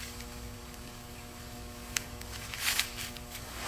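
A steady electrical-sounding hum with a few light clicks and handling noises, about two seconds in and near three seconds, as gloved hands work a rubber seal onto a machined metal fitting.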